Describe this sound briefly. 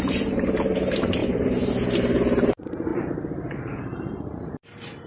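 Water pouring out of a plastic jerry can onto potted plants.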